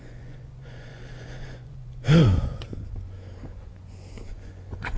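A hiker breathing hard on a steep climb, close to the microphone. About two seconds in comes one loud voiced exhale that rises and falls in pitch, and a few sharp clicks follow near the end.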